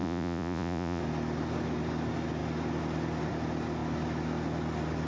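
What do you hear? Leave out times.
Van's RV-6 light airplane's piston engine and propeller running steadily in flight, heard from inside the cockpit as a loud, even drone.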